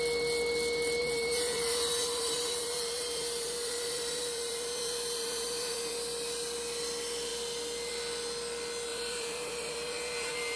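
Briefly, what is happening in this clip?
Table saw running with a steady whine, ripping an ash board into thin strips.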